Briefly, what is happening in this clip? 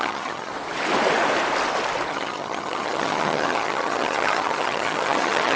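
Ocean surf washing onto a shore.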